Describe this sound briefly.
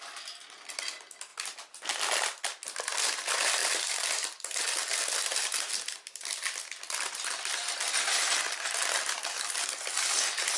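Plastic parts bags crinkling as they are handled and emptied, with small plastic building bricks clattering onto a ceramic plate. It goes on nearly without a break, pausing briefly a few times.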